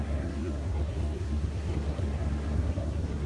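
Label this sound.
airplane engine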